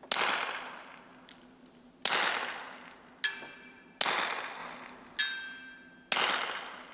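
Four suppressed .22 LR shots from a Volquartsen Scorpion pistol, about two seconds apart, each trailing off in a long echo. About a second after the second and third shots a distant steel gong rings more faintly: hits on the 200-yard gong.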